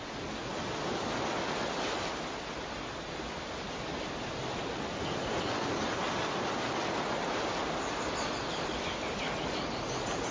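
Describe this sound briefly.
Sea water sloshing and washing around an action camera held at the water's surface.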